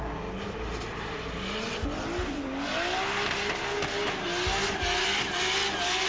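Drift car engine revving hard, its pitch rising and falling with the throttle, over steady tyre squeal as the car slides sideways, with a few low thumps.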